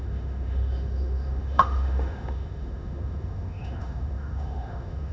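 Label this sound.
room tone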